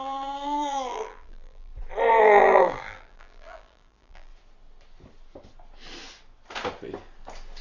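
A man's voice making two long wordless sounds, each one sliding down in pitch at the end; the second, about two seconds in, is louder and drops lower. After it come scattered light clicks and knocks.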